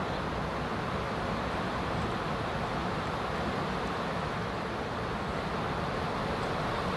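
Steady rushing background noise, even throughout, with no distinct events.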